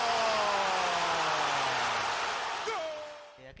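A TV football commentator's long drawn-out goal cry, one held note slowly falling in pitch, over a stadium crowd cheering a goal. The cry ends about two seconds in, and the crowd noise fades out shortly after.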